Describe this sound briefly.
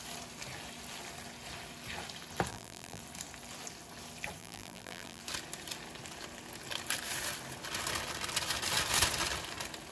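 Tomato meat sauce sizzling in a frying pan as spaghetti is tossed and stirred through it with tongs and a wooden spatula.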